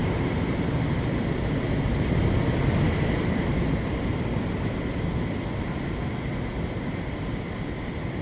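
Automatic rollover car wash's rotating brushes and gantry running over the car, heard from inside the cabin: a steady rumble, loudest about two and a half seconds in and slowly easing off.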